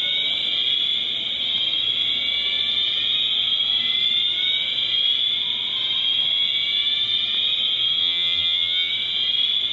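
Building fire alarm system sounding without a break: a loud, high tone with rising sweeps that repeat every few seconds.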